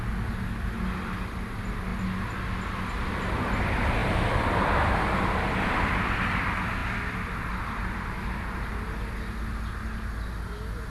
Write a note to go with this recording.
Next to the temple, Birdsong sound, Small village, Traffic Sound, Sony PCM D50+ Soundman OKM II